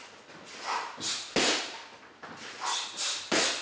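Punches from a boxing glove smacking into a focus mitt during a slip-and-counter drill: two sharp smacks about two seconds apart, each led by softer sounds of quick movement.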